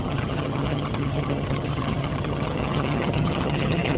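Hard-shell suitcase's wheels rolling over stone paving: a continuous rattling rumble that gets louder near the end.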